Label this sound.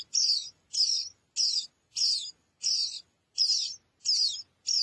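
nestling birds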